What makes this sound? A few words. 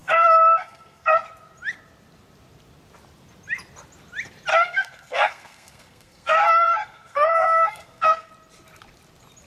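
beagle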